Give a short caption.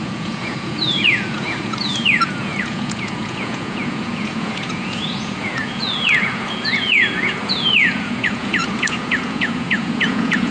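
A songbird singing faintly: a few separate down-slurred whistles.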